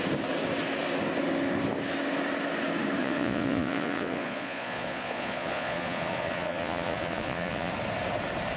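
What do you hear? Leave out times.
Kenworth water truck's diesel engine running as the truck drives, with the hiss of water spraying from its front spray bar.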